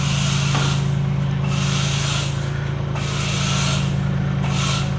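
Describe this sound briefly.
Push broom sweeping a concrete workshop floor: repeated short, scratchy brush strokes, in clusters with pauses between. A steady low hum runs under the sweeping.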